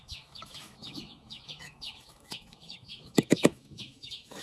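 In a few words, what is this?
tapping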